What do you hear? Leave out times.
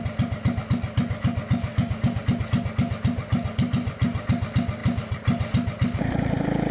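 Single-cylinder Briggs & Stratton 5 hp flathead go-kart engine exhausting through an open header.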